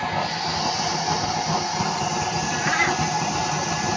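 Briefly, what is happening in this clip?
Homemade used-oil burner stove with an electric blower fan, running steadily under a boiling pot: a continuous rumbling roar of forced-draft flame and fan with a thin steady whine.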